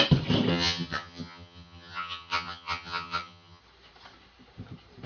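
Clicks, knocks and light rattles of plastic and metal parts as a new chainsaw is handled and a stuck cover is worked at by hand. There is a busy cluster near the start, scattered lighter clicks in the middle, and another short cluster near the end.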